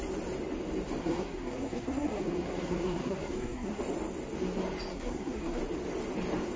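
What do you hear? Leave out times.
Passenger train cars running along the rails with a steady rumble and the clickety-clack of wheels over rail joints.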